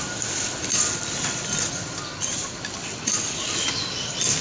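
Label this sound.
digging tool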